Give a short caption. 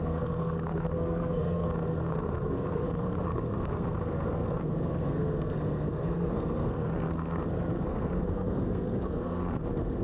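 Dirt-track race car's engine running hard, heard from inside the stripped-out cabin, its pitch stepping up and down several times as the throttle is lifted and reapplied through the turns.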